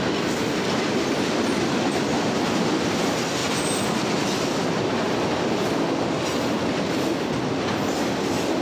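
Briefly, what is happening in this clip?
Freight train led by GE ES44AC and AC4400CW diesel locomotives going by.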